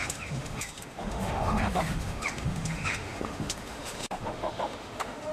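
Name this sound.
chicken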